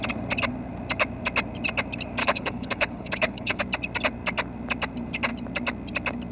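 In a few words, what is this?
nestlings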